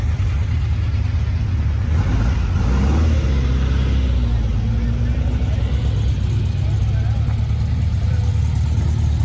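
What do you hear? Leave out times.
Classic air-cooled Volkswagen Beetle flat-four engines running at low speed as the cars roll past one after another, a steady low rumble with a couple of brief rises in engine note.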